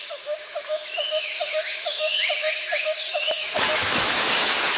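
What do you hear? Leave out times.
Birds calling outdoors.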